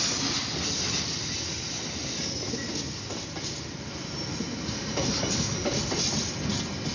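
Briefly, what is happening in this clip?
Container freight train's flat wagons rolling past on the rails, wheels squealing and clattering.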